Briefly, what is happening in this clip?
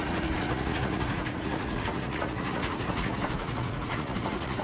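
Steam train running along the track: a steady rumble with scattered clicks of the wheels over the rails.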